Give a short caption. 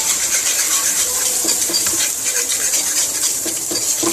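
Onion-tomato masala sizzling in a metal kadhai while curd is stirred into it with a flat spatula.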